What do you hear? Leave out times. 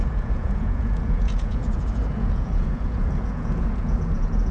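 Steady low rumble of wind buffeting the microphone while the bicycle rides along.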